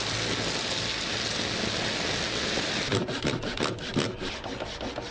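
Water jet hissing steadily as it sprays onto a fresh aluminum-bronze casting. About two and a half seconds in it gives way to quick, regular rasping strokes of a Japanese pull saw cutting a wooden pattern piece.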